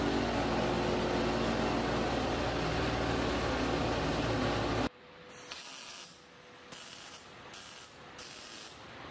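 Pneumatic air nibbler running steadily as it cuts sheet steel, stopping abruptly about five seconds in. Then a string of about six short welding bursts, each a fraction of a second, as the metal is stitch-welded.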